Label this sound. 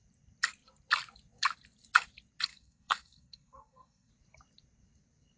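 eel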